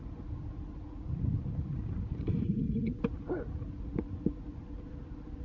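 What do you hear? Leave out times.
Passenger express train running away down the track.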